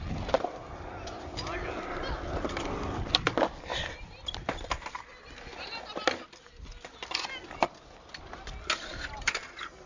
Saint-Nazaire, France - Comme sur des roulettes
Céleste et Emma ont confié leur micro à Paul skateur. Ambiance au Skate Park. Radio La Tribu.
23 September 2015, 16:00